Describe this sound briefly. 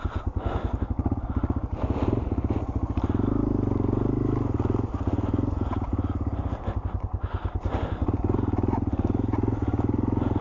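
Yamaha TW200's single-cylinder four-stroke engine running at low speed with an even train of exhaust pulses.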